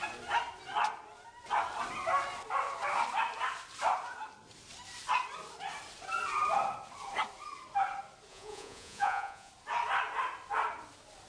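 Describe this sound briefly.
Two puppies yipping and barking over and over in short, irregular calls as they play-wrestle, with the shredded-paper bedding rustling under them.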